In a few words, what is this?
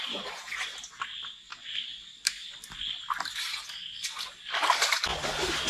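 frogs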